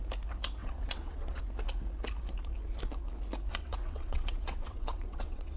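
Close-miked chewing of cheesy pizza: many sharp, irregular mouth clicks and smacks, over a steady low hum.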